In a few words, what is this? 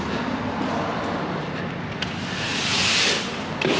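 broom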